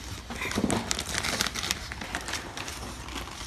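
A clear zip-top plastic bag crinkling and rustling as hands rummage through it, faint and on and off, loudest about half a second in.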